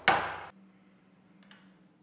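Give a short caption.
Hand tools striking and working a small piece of silver against steel.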